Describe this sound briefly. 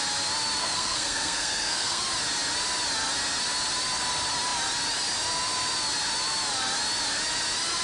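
Tiny whoop FPV drone's small brushless motors and propellers whining loudly over a steady hiss, the pitch wavering up and down as the throttle changes.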